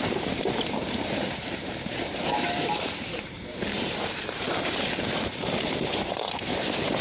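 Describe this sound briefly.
Plastic bags and nylon stuff sacks rustling and crinkling as camping gear is handled and repacked, with scattered small clicks and knocks.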